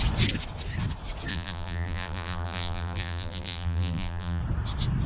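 Walking sounds on a handheld camera: frequent, irregular scuffs and rubbing close to the microphone, from shoes on paving slabs and the hand or clothing against the camera, over a low wind rumble.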